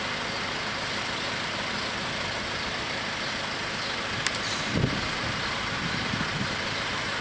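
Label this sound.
crossing bell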